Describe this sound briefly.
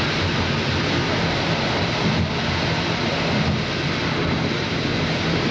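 Steady rumble and rush of a moving electric train heard from inside its last car, wheels running on the rails with a low steady hum underneath.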